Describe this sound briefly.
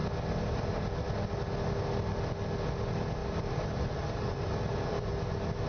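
Rider MD-3 microlight's engine and propeller running steadily in flight, heard from on board with a steady rush of noise under the engine's hum.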